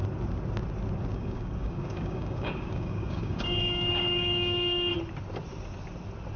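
Steady road and engine rumble heard from inside a moving car, with a car horn sounding once about three and a half seconds in and held for roughly a second and a half as an SUV swerves across the lanes just ahead.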